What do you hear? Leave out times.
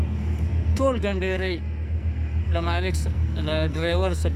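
A man's voice singing in drawn-out, wavering phrases over a steady low engine drone.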